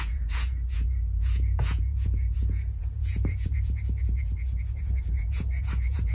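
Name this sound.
air blower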